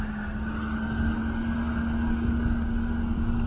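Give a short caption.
4x4 engine running at a steady pitch while the vehicle wades through a river, with water rushing and splashing along its side.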